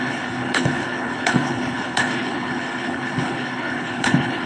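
Four sharp clicks of a computer mouse: three in quick succession about three-quarters of a second apart, then one more near the end, over a faint steady hum.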